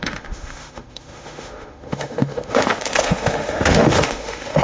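Cardboard trading-card hobby box being handled and opened. Faint for about two seconds, then a run of scraping, rubbing and knocking, loudest about four seconds in.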